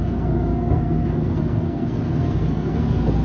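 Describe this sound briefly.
Eurotram running with a steady low rumble, and an electric whine rising slowly in pitch as the tram gathers speed.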